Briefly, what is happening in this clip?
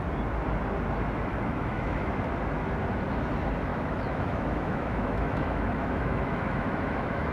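Steady outdoor ambient noise: an even low rumble with hiss and no distinct events.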